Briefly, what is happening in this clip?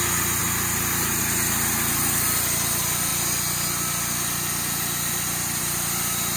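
Wood-Mizer LT40 hydraulic sawmill running as its band saw cuts through a knotty pine log, the engine holding a steady drone.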